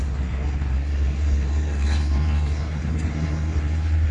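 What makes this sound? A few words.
motor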